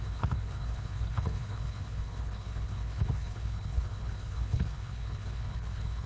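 Four faint computer mouse clicks, spread a second or two apart, over a steady low hum and a thin high-pitched whine.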